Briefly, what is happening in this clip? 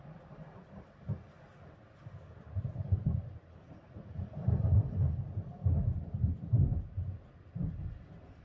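Rain falling steadily.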